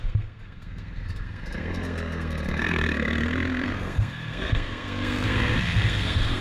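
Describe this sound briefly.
Motocross bike engine heard from the rider's helmet, revving up and easing off over and over as it accelerates and shifts between corners and jumps.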